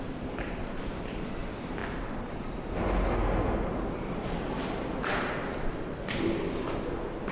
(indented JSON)
{
  "title": "Gerrit Rietveld Academie - Change of Anouncement",
  "date": "2019-04-10 12:23:00",
  "description": "During the day the intercom made an anouncement that was rather unusual.",
  "latitude": "52.34",
  "longitude": "4.86",
  "altitude": "2",
  "timezone": "GMT+1"
}